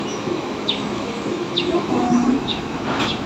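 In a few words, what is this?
bird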